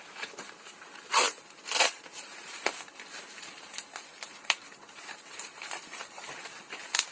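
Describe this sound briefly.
A plastic padded mailer and bubble wrap crinkling and tearing as the package is pulled open by hand, in irregular sharp crackles.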